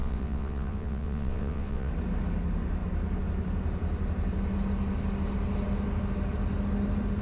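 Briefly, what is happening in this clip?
Mack semi truck's MP8 diesel engine running steadily, heard from inside the cab.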